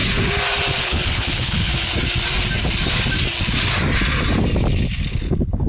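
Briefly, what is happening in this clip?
Handheld angle grinder running, its abrasive disc grinding the edge of a steel rototiller tine to sharpen it, with a high whine over the grinding noise.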